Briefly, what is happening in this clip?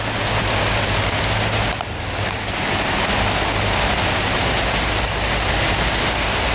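Heavy rain mixed with hail falling, a dense, steady patter of drops and small ice pellets hitting the yard.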